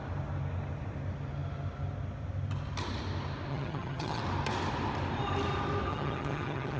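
Tennis rackets hitting a ball and the ball bouncing on an indoor court: a few sharp hits, the loudest about halfway through, over a steady low hum in the hall.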